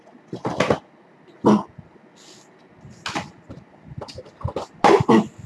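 A few short handling noises, clacks and scrapes of plastic DVD cases being picked up and moved about. The loudest come near the end.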